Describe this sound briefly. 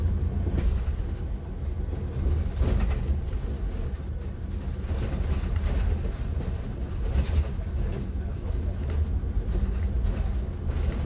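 City bus driving, heard from inside the cabin: a steady low engine and road rumble with occasional rattles and knocks.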